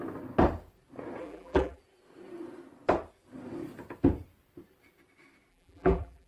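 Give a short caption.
Homemade birch plywood quick-release vise being worked by hand: wooden rubbing and sliding as the handle turns and the front jaw moves in and out, between irregular sharp wooden knocks and clunks.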